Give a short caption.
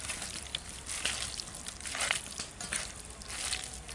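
A hand mixing and squeezing raw chicken pieces coated in wet crushed garlic, ginger, green chilli, turmeric and salt on a steel plate: irregular wet squelches and clicks, with a couple of sharper clicks against the plate.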